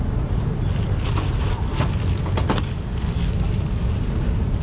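Steady low background rumble with a few light metallic clinks around the middle, a metal ladle knocking against a stainless steel soup pot.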